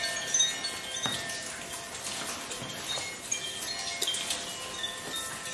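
A hand-held cylindrical chime swayed gently so that its clapper strikes it irregularly, a second or two apart, each strike leaving several clear tones ringing on.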